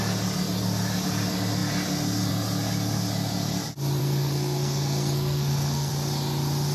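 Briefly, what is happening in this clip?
Motorboat engines running with a steady hum.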